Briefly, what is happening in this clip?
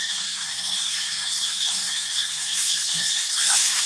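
Steady high-pitched background hiss of the surroundings.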